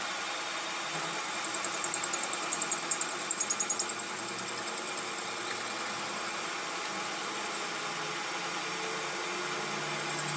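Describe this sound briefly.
Large metal lathe running steadily, its gears giving a steady whine.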